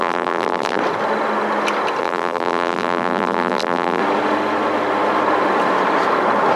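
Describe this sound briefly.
Cabin noise of a Toyota Mark II-based car on the move.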